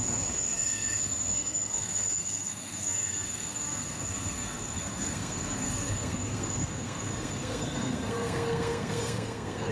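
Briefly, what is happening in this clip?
Double-stack container train rolling past on a curve: a steady rumble of wheels and cars with high wheel squeal.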